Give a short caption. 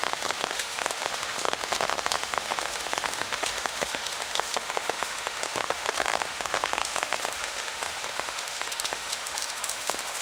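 Heavy rain falling on an umbrella: a dense, steady patter of drops.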